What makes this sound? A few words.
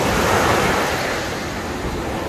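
waves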